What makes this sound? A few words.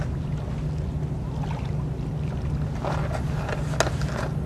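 fishing tackle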